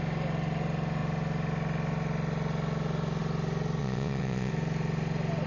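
An engine running steadily at idle close by, an even low hum with a fast regular pulse that does not change.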